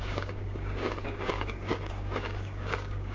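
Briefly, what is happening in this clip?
Crunching of a block of refrozen ice being bitten and chewed.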